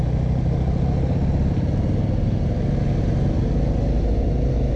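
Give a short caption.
2014 Honda CRF250L's single-cylinder four-stroke engine running steadily under way at an easy trail-riding pace.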